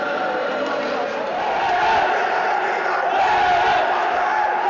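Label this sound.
team cheering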